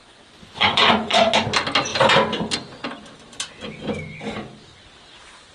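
Steel barrel charcoal grill's lid being lifted open: a quick run of metal clanks and rattles from its hinges and latch, then a few lighter knocks and a short squeak.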